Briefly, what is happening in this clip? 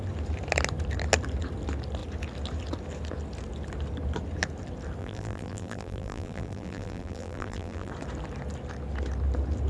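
Cats eating dry cat food.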